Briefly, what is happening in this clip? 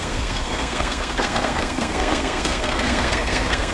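Norco e-mountain bike riding fast down a dirt singletrack: wind buffeting the helmet-camera microphone over tyres rolling on dirt and the bike rattling over the bumps.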